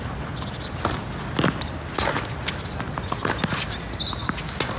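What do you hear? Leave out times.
Tennis balls struck by racquets and bouncing on a hard court.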